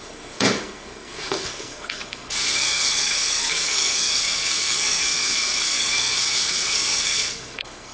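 A Lego Technic truck's small electric motor running through its plastic gears with a steady whine for about five seconds, starting and stopping abruptly. A sharp click about half a second in and a few plastic knocks near the end.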